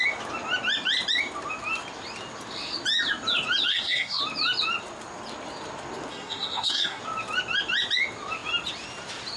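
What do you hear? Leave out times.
Canaries singing.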